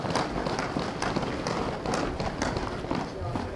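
Footsteps of a person walking across pavement, uneven steps about two a second, over a low murmur of background voices.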